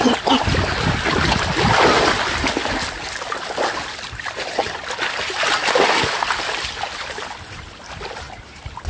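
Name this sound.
water splashing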